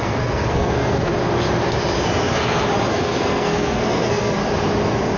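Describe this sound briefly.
Adco CTF-470V automatic tray former running: a steady mechanical drone and low hum from its motors and vacuum pump, with a few short sounds on top.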